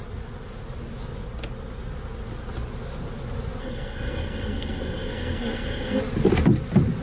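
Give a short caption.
Honey bees buzzing steadily in a mass as a nuc colony is moved into its new hive, with three sharp knocks.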